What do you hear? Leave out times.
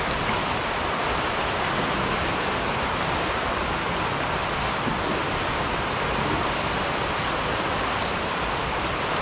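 Steady rushing noise of choppy water and wind around a kayak anchored among pier pilings, even throughout with no distinct splashes or knocks.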